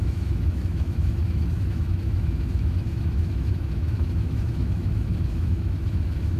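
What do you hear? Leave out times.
Steady low rumble of engine and airflow noise heard inside the passenger cabin of an Airbus A380-800 descending on final approach.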